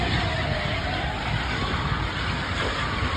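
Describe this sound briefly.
Fire engine siren wailing.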